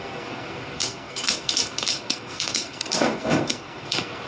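Irregular light clicks and taps from desoldering work on a circuit board: a spring-loaded desoldering pump being cocked and fired, with a soldering iron touching the board.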